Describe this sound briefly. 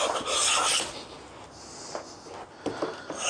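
Wooden snipe bill moulding plane cutting a V-groove along a wooden moulding blank, shavings rasping off the iron in three strokes, the last the longest and loudest.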